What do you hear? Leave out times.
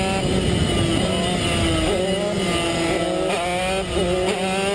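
TM KZ10 125 cc two-stroke shifter kart engine heard from the driver's seat at racing speed, revving up in rising sweeps that drop sharply at each upshift, and falling in pitch through downshifts into corners.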